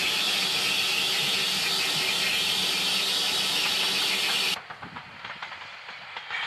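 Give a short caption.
Loud, steady hiss of steam beside a passing train.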